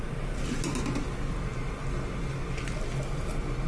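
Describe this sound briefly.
Handfuls of squeezed-out daikon radish strips dropped into an enamel bowl: a few scattered soft taps and squishes.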